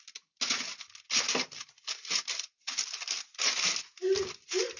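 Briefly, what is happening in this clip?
Baking parchment rustling and crinkling in short, irregular bursts as hands press and tuck a braided yeast dough on a lined baking tray.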